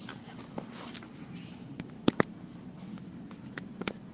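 Scattered sharp metal clicks and clinks of scooter CVT parts and small tools being handled, the two loudest close together about two seconds in, over a low steady hum.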